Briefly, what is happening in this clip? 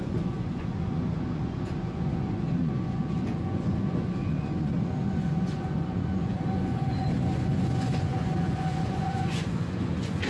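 Passenger train coaches rolling slowly over the rails with a steady low rumble and scattered sharp clicks from the wheels.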